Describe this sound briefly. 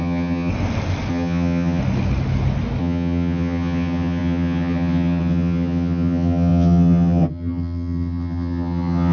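Ferrari FF's V12 engine accelerating.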